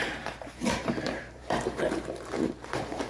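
Cardboard kit box and its plastic packaging being handled while it is opened: short, scattered rustles and clicks, about half a dozen over a few seconds.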